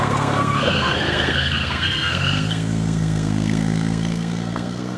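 Car tyres squealing briefly, then the car's engine rising in pitch about two and a half seconds in and running on steadily.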